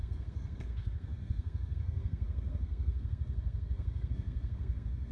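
Engine of a WWII Stuart light tank running with a low, rapid throb, a little louder from about a second in.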